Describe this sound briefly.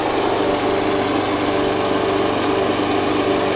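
Hyundai HYM460SP petrol lawnmower engine running steadily with the blade spinning while a garden hose feeds its deck washport, sluicing water and clippings out from under the deck.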